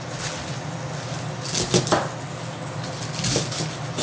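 Petty knife cutting cabbage on a plastic cutting board: irregular crisp cuts through the leaves and taps of the blade on the board, a couple of the strokes louder about two seconds in and near the end.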